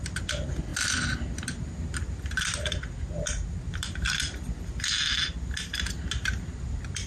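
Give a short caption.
Irregular clicks, taps and brief scrapes of small toy cars being handled and turned over in the fingers, close to the microphone.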